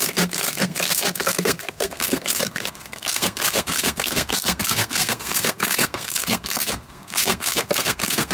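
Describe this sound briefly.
Slime being squeezed, stretched and pressed by hand, giving wet crackling, clicking and popping in fast runs of small pops.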